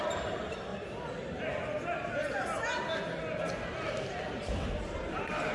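Voices talking and calling out in an echoing gym, with scattered dull thumps and a low thud about five seconds in.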